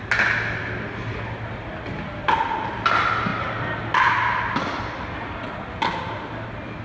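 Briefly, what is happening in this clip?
Pickleball rally.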